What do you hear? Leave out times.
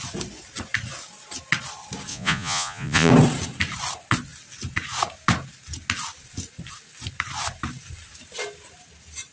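Hands pressing, patting and shaping soft bread dough on a plastic-covered worktop, with a knife cutting into it: irregular soft thuds, pats and knocks.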